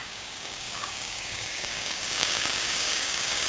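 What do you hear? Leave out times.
Corn, beans, squash and hominy sizzling in a hot skillet, a steady hiss, while a spatula stirs them.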